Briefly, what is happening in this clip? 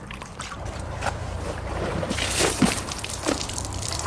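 Water trickling.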